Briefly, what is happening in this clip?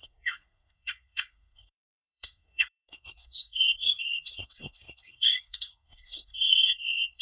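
Male hill blue flycatcher (tledekan gunung) singing: bursts of rapid, high whistled notes and trills, sweeping up and down, with sharp clicks between them.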